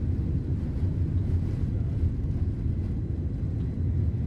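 Boeing 767-300 jet engines running at takeoff power, heard from inside the passenger cabin as a steady low rumble.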